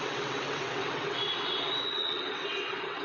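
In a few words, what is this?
mechanical noise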